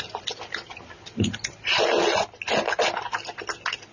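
Close-miked eating sounds of wide Chinese noodles in a wet chili sauce: small wet clicks and mouth smacks, then a louder wet chewing or slurping sound lasting about half a second around the middle, followed by a couple of shorter ones.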